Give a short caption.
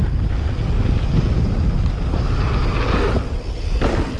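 Wind buffeting the camera microphone and knobby mountain-bike tyres rumbling over a hard-packed gravel trail on a fast descent. Occasional short knocks come through as the bike goes over bumps.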